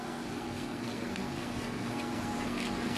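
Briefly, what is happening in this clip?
Steady low mechanical hum of room equipment, with a few faint soft clicks as small scissors snip open a leathery ball python eggshell to widen the cut after hatching.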